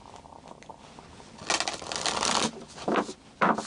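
A tarot deck being shuffled by hand: after a near-silent start, about a second of rapid papery card noise, then a shorter burst and a single sharp click near the end.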